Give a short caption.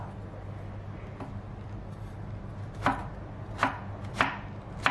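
Chef's knife chopping garlic cloves on a wooden cutting board: a few scattered sharp chops.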